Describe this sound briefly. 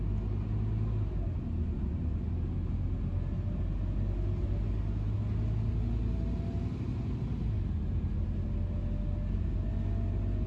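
Scania K230UB Euro 5 city bus under way, heard from inside the passenger cabin: the five-cylinder diesel engine drones steadily, its note rising and falling as the bus speeds up and eases off, over road and tyre noise.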